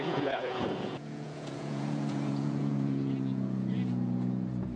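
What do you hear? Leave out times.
Ford Fiesta RS WRC rally car.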